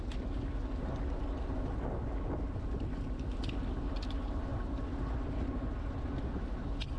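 Fishing boat's engine idling with a steady low hum, with a few short clicks and crinkles from a plastic-packed fishing rig being handled.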